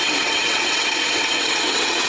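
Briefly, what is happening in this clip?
Homemade gravity-fed metal band saw running, its blade sawing through a round aluminum bar.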